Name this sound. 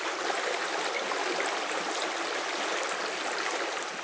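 stream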